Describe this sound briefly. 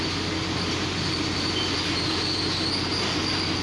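Steady machine hum with a faint high whine and hiss, unchanging throughout.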